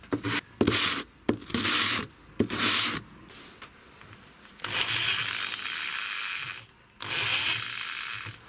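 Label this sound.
sanding and drill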